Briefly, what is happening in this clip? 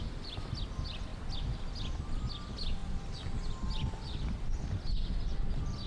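Animal calls.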